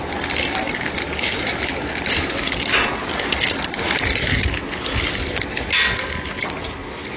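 Metal climbing gear clinking and clanking in irregular clicks, with one sharp clack about five and a half seconds in, over a steady low rumble.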